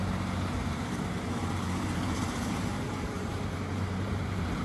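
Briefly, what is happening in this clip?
Terex RH170 hydraulic mining front shovel working through its dig-and-load cycle: a steady engine drone with a constant low hum.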